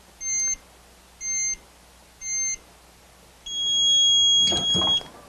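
Hotronix Fusion heat press timer beeping: three short beeps about a second apart, then a louder, longer beep marking the end of the 11-second press cycle. Near the end, a short clatter as the press is opened.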